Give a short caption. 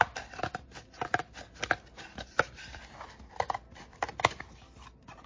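Scissors cutting through cardboard along a curved line.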